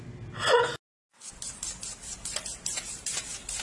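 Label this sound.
cat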